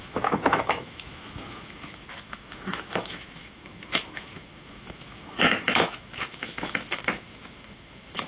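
Foam tape pulled off its roll and pressed onto a cardstock die-cut, with a short rasp of tape unrolling about half a second in and a scissors snip cutting the tape. Sharp clacks a little past halfway are the loudest sounds.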